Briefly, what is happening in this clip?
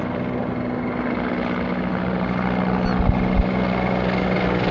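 Mi-24 attack helicopter with twin turboshaft engines flying in and closing overhead, its rotor and engine noise growing steadily louder with a steady whine.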